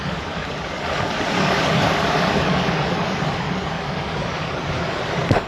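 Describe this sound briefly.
Sea waves washing in with wind, the noise swelling and easing slowly.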